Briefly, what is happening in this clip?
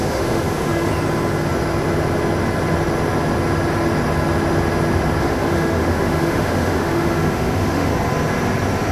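CNC router spindle whining at a steady high pitch while it machines tenons on wooden window rails.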